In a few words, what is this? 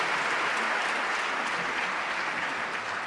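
applause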